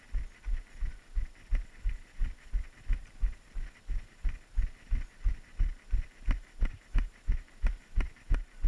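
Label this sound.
footsteps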